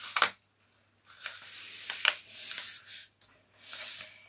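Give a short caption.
A sheet of paper being folded by hand.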